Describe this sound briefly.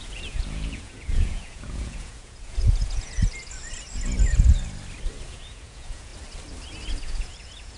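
Wild boars, a sow with striped piglets, grunting in short low bursts while they forage.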